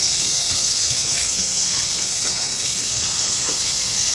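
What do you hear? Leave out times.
A steady high-pitched hiss.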